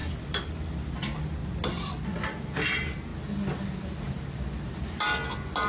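Metal spatula scraping and clicking against a stainless-steel wok as greens are stir-fried, with two loud ringing clanks of metal on metal near the end.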